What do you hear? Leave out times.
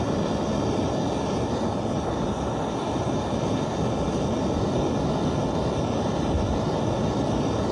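A few light metal clicks as parts are handled.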